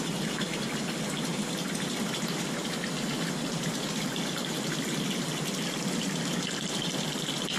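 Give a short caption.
Water pouring from a pipe into a small pond, a steady splashing trickle on the surface, with a few faint clicks.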